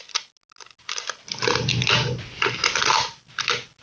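Clear plastic wrapping crinkling and tearing as it is pulled off a new phone battery, in a run of irregular crackles, loudest in the middle.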